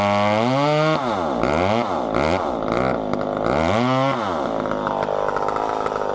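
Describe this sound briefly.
Old McCulloch PM700 two-stroke chainsaw running.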